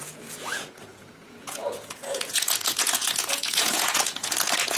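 Foil Pokémon booster pack wrapper crinkling as it is torn open by hand: a dense, irregular run of crackles that starts about two and a half seconds in.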